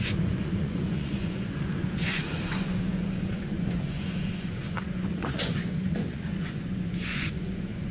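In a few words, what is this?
spray paint can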